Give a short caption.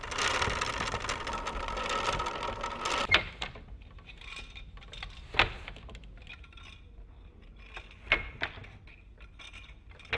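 Wooden hand loom being worked.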